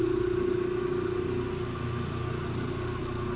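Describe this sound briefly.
Electric rotary floor machine scrubbing carpet with a pad.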